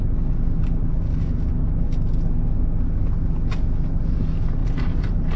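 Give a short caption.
Crunching and chewing of a hard, stale hot-dog bun that is untoasted and "like a crouton".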